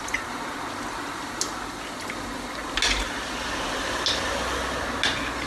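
A spoon clicking lightly against a ceramic soup bowl, four or so sharp separate clicks over faint room tone, the loudest about two and a half seconds in.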